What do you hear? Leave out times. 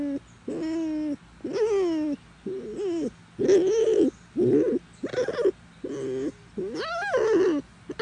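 Red fox whining and chattering in a long run of short, wavering high calls with brief gaps between them as it is stroked.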